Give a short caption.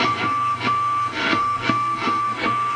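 40-metre shortwave band audio from a National NC-183D tube receiver: a steady whistle tone over irregular crackling static crashes on a rough, noisy band.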